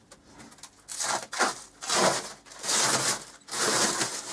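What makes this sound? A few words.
spray paint can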